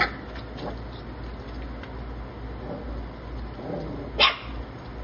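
Four-week-old American bully puppy giving two short, high barks, one just after the start and a louder one near the end, over a low steady hum.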